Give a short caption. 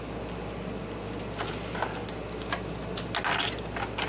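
Irregular light clicks and rattles of a hard plastic crankbait being handled.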